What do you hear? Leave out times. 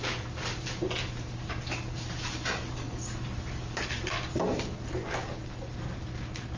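Sheets of paper being handled and shifted under a document camera, with scattered light rustles and clicks over a steady low hum.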